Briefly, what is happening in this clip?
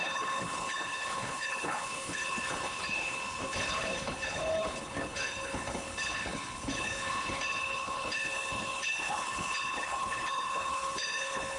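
Steam locomotive No. 475 working, with steam hissing and a steady high whine.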